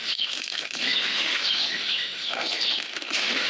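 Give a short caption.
Kale leaves being snapped off their stalks and gathered into a bunch by hand: a steady, close, crisp rustling of leaves, with small snaps and clicks running through it.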